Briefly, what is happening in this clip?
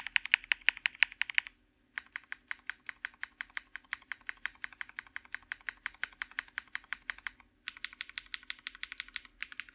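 Fast typing on a QK80 tenkeyless mechanical keyboard built with stock OWLabs London Fog switches and OWLabs stabilizers, an aluminium plate, plate foam and a PE sheet, and GMK Dandy keycaps.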